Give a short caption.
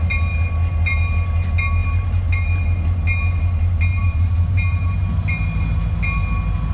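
EMD SD40-2 diesel locomotive and its freight train rumbling past.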